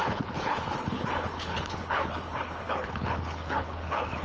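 Footsteps on grass and fallen leaves, soft and uneven at about two a second, with a steady low hum starting about a second in.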